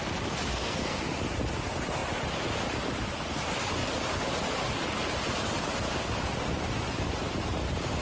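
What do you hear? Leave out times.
Ocean surf breaking and washing up a sandy beach, with wind buffeting the microphone.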